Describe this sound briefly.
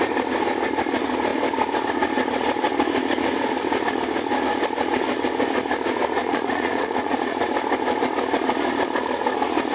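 A boat's engine running steadily under way, mixed with the rush of water churning in its wake.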